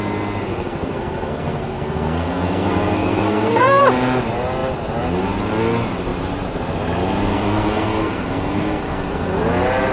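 Small 50cc two-stroke scooter engines revving up and down while riding, the pitch climbing and dropping again and again, with one sharp high rev about three and a half seconds in.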